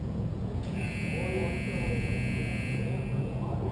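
Arena scoreboard buzzer sounding one steady, high-pitched tone for about two and a half seconds, starting about a second in.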